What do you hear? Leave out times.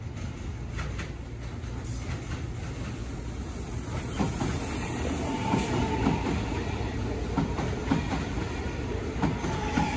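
A steady low hum under the station roof.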